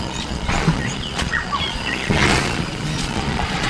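Young bull African elephants jostling at close quarters: one short rushing, breathy sound a little past the middle, over faint bird chirps and a steady insect hum.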